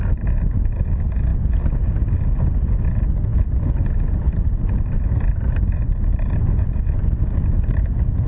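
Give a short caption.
Steady, loud rush of airflow across the microphone of a camera mounted on a hang glider's wing in flight, mostly low and rumbling, with no pauses.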